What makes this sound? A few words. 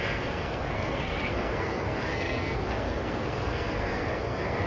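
bird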